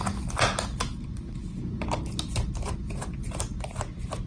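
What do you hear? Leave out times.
Small screwdriver clicking and tapping on the screws of a laptop's heatsink as they are undone: a few scattered sharp clicks.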